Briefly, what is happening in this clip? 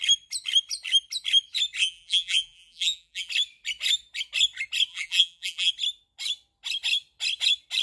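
Javan myna singing.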